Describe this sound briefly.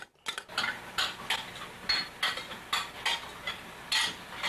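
A metal spoon clinking and scraping against a bowl and a metal pan: a run of sharp, uneven taps and clinks.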